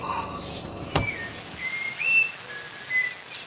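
A few faint, clear whistled bird notes that step up and down in pitch, starting just after a sharp click about a second in, over quiet outdoor background.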